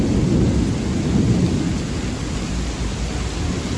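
Heavy rain with strong wind, the wind buffeting the microphone as an uneven low rumble over the hiss of the downpour, easing slightly.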